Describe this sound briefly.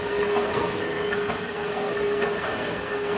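Long metro escalator running: a steady mechanical drone with a constant low hum and a fainter higher whine, and a few light clicks scattered through it.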